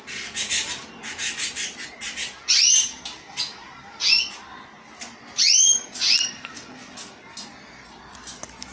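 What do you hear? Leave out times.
Canaries bathing in a plastic bird bath.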